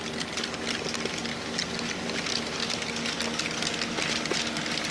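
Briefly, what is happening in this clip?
Diesel locomotive engine sound running steadily, with dense rapid clicking over a low drone.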